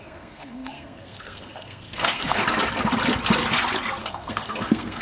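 Water splashing and sloshing, starting suddenly about two and a half seconds in and continuing loudly with a dense crackle.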